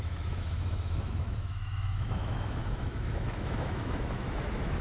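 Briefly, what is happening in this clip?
Royal Enfield Interceptor 650's parallel-twin engine and exhaust running steadily while cruising, mixed with road and wind rush, dipping briefly a few times.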